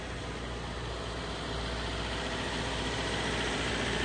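City street traffic with a steady low engine rumble from vehicles idling close by, growing a little louder about halfway through.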